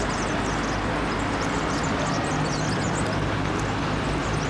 Soundscapes > Urban
20251024 EMAV Cars Nature Birds Nice Energetic
Birds, Cars, Energetic, Nature, Nice